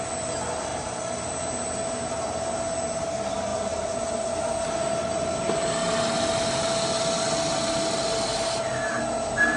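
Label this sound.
wood lathe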